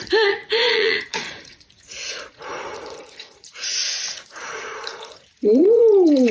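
A person blowing on hot noodles in about four soft breathy puffs, between short vocal sounds: a brief utterance near the start and, near the end, one drawn-out vocal sound that rises then falls in pitch.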